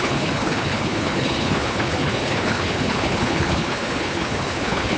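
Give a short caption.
Steady factory-floor noise of a can buffer conveyor line: slat chain conveyors running with cans packed together and sliding on the buffer table, an even wash of sound with a few faint steady machine tones.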